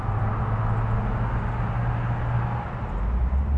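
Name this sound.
traffic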